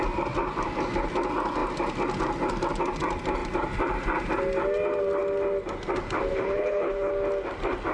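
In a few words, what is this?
model train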